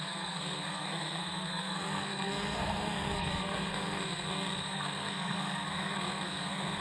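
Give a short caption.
Hexacopter's electric motors and propellers running, heard close up from its onboard camera.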